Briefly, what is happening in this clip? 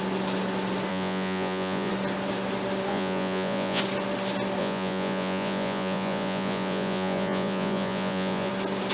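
Steady electrical hum, with a few faint, brief clicks scattered through it.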